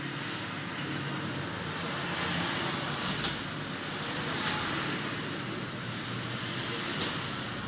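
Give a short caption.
Steady rushing background noise with a low hum underneath, the unclear ambient track of a replayed security-camera shop video.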